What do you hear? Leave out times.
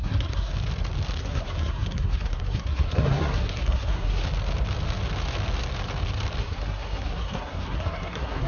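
Steady rain falling on wet roads and pavement, an even hiss.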